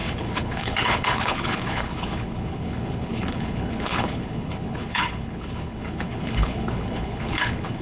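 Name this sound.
frying fish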